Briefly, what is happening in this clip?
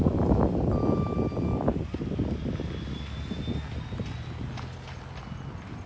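Skid-steer loader working on a construction site.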